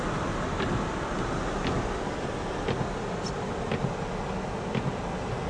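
Car driving on a snowy road: steady road and cabin noise, with a short click about once a second.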